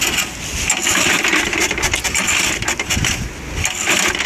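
A walk-behind lawn mower's recoil starter being pulled again and again, the cord whirring and the engine turning over with rattles and clicks but not catching. The engine is taken to be flooded.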